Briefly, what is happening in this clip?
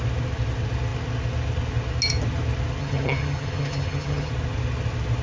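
A steady low machine hum.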